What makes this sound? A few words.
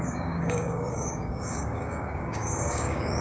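birds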